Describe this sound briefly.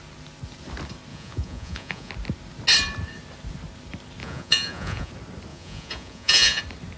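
Cutlery clinking against china plates and bowls at a dinner table: about five sharp, ringing clinks with smaller taps between them.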